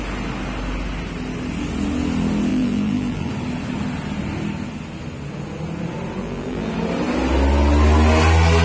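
A motor vehicle's engine running, then revving up in the last couple of seconds with a rising pitch, loudest near the end.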